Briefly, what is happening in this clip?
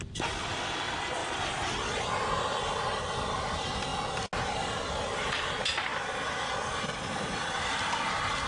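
Handheld propane torch burning with a steady hiss, held to the fire starters under the firewood.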